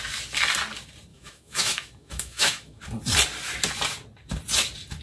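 Crumpled paper towel rubbed and dabbed over vinyl decals on a painted wooden board: a string of short, irregular rustling swishes. The towel is taking the tack off an over-sticky adhesive area so the vinyl can be moved.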